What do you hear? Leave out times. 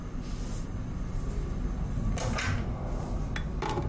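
A few sharp knocks and clicks of things being handled.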